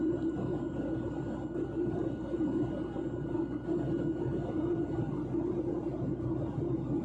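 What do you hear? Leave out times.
Steady cabin noise of a Boeing 737-900ER in flight, heard from a window seat beside the engine: an even drone of the CFM56-7B turbofans and airflow, with a thin steady whine above it.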